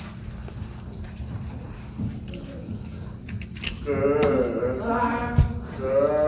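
Actors' voices making two drawn-out, wavering animal-like calls about halfway through, with a single thump between them, over a steady low room hum.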